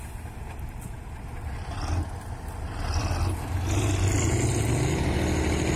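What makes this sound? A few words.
tractor engine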